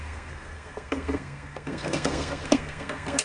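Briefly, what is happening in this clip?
Hands working a wall switch and its wires into a metal electrical box: scattered clicks and taps of plastic and metal.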